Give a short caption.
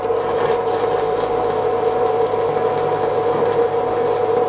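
Stick (shielded metal arc) welding with a 3/32-inch E7018 low-hydrogen electrode at 90 amps: the arc is struck and burns steadily with a continuous crackling hiss over a steady hum.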